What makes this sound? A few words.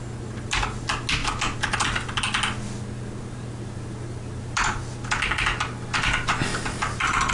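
keyboard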